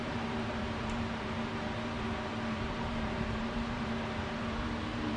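Steady machine hum from a fan-type machine, one low tone with evenly spaced overtones over an airy hiss.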